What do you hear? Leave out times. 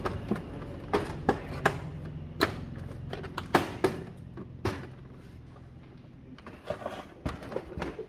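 Plastic clicks, knocks and rattles of a Brother HL-L2321D laser printer's casing and covers being handled and fitted back together, irregular and sharp.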